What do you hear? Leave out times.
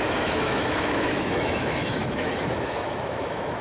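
CSX freight train of empty trash-container flatcars passing close by, led by a GE ES40DC locomotive.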